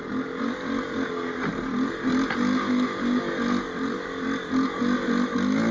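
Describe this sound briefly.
250 cc ATV engine running under load as the quad works its way through snow.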